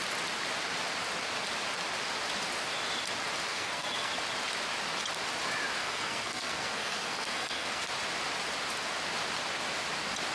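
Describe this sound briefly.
Steady rain falling, an even unbroken hiss, with a few faint sharp clicks scattered through it.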